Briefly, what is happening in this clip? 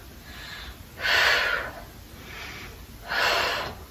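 A woman breathing in a steady rhythm through glute bridge reps.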